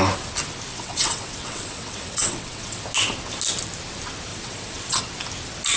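A person chewing food, close to the microphone: several soft, wet mouth clicks and smacks at irregular intervals, the loudest right at the start.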